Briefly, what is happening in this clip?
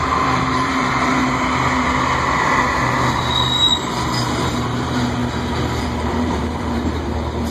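Freight train hauled by diesel locomotives (a GE Evolution-series unit and EMD SD40-2s) passing close by: engines running with a steady low drone under the rolling rumble of wheels on rail.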